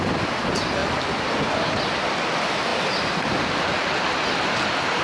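Steady wind, an even rushing noise partly caught on the microphone, with no clear distinct events.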